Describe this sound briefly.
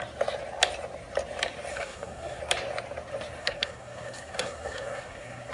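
Hand-cranked wooden automata: cams and followers clicking, knocking and scraping unevenly as the cranks are turned, over a steady room hum.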